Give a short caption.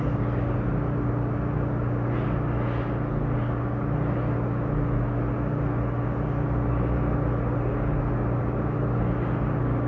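Steady low hum with a constant background hiss.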